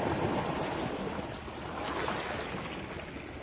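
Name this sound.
ocean waves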